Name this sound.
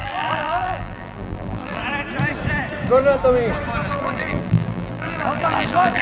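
shouting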